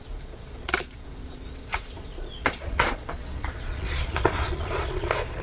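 A few sharp clicks and snaps as hand cutters snip the zip tie off a shock absorber's rubber dust boot and the boot is worked loose. The loudest snap comes near the end, over a low steady hum.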